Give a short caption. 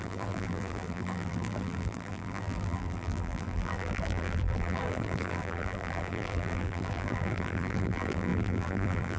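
Wind buffeting the microphone of a camera carried on a moving bicycle, with the rumble of the tyres on a paved path.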